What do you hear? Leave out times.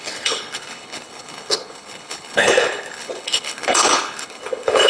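Metal parts clinking and clattering as they are handled, in several short bursts.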